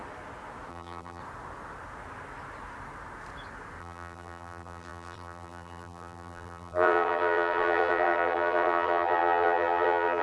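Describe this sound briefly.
CSX diesel freight locomotives approaching.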